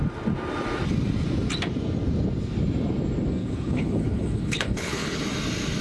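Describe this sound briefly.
Steady low outdoor rumble with scattered sharp metallic clicks and knocks as rockets are slid by hand into the tubes of a helicopter's rocket pod.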